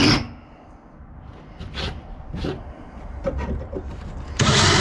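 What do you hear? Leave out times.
Cordless drill boring into a hardened steel saw blade, run in three long pulls with short pauses between: a steady motor drone under a high whine from the bit cutting the hard steel. The drill is working hard against very hard steel.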